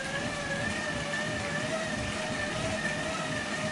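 Road bike tyres spinning on free rollers: a steady whirring whine from the tyres and roller drums, its pitch wavering slightly and creeping up as the pedalling speed changes.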